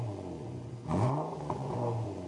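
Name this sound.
car exhaust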